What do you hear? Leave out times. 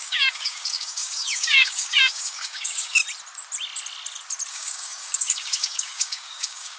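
Several small wild songbirds chirping and calling: many short high notes throughout.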